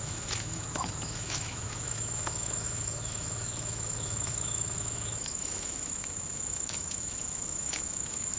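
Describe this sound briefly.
A steady, high-pitched insect chorus drones throughout. Over it come scattered soft snaps and leaf rustles as green chili peppers are picked from the plants by hand.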